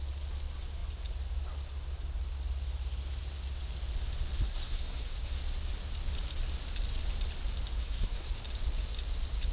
Atkočiškės, Lithuania, watcing eclipse of the sun - watcing eclipse of the sun
20 March 2015, ~12:00